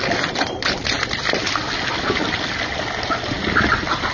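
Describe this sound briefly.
Water running from a hose into a plastic basin and splashing as bare feet and a sandal are washed in it.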